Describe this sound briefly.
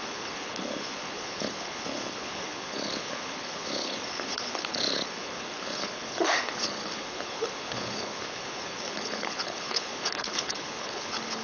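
Domestic cat purring faintly in a steady rhythm while pawing and kneading a fleece blanket, with soft rustling and a few sharp clicks as its claws catch the fabric.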